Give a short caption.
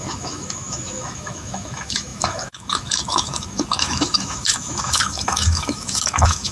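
Close-up wet eating sounds: chewing and many small irregular smacking clicks as rice mixed with masoor dal is eaten by hand, with fingers squishing the rice on a steel plate.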